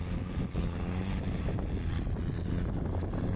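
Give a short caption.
Land Rover Discovery's engine running under load as it drives up a slope through deep snow.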